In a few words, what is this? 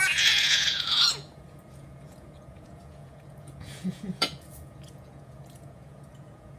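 fork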